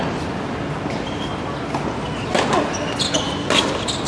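Tennis ball struck with a racket: a sharp serve hit about two and a half seconds in, the loudest sound, followed by two more sharp hits of the rally over the next two seconds.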